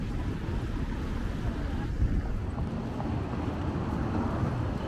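Wind buffeting the microphone of a camera riding on a moving bicycle: a steady, fluctuating low rumble.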